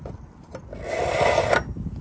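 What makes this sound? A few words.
knife sharpener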